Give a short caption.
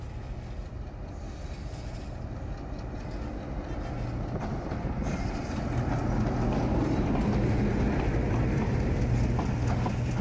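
ALCO diesel locomotive hauling a passenger express past at speed.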